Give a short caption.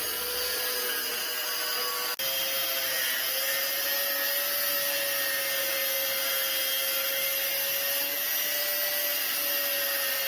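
Angle grinder with a thin cut-off disc cutting through a 5 mm steel saw blade. It makes a loud, steady whine that wavers slightly in pitch as the disc bites into the steel, over a hiss of grinding.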